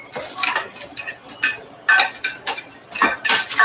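Cooked red potato pieces tipped and scraped out of a glass baking dish with a utensil, dropping into a foil-lined pan: a string of irregular clicks and knocks that grows busier and louder near the end.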